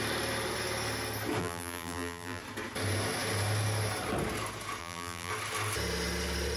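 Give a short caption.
Corded electric drill with a 3/8-inch bit boring holes through the Jeep YJ's steel body.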